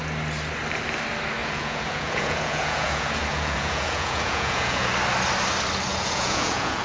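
Embraer 145 regional jet's twin rear-mounted Rolls-Royce AE 3007 turbofans roaring steadily as the plane rolls out on the runway just after touchdown, swelling a little in the middle and easing off near the end.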